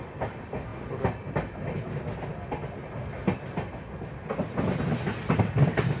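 Passenger train wheels clattering over rail joints and points as the coach rolls through a station yard, heard from an open coach doorway over a steady low rumble. The clicks come irregularly and grow louder and busier about four and a half seconds in.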